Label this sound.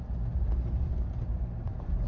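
car interior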